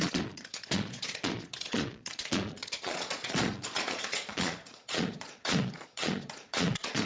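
Clogging: several dancers' shoes striking a hardwood floor in a fast, rhythmic run of taps and stomps, about three to four strikes a second.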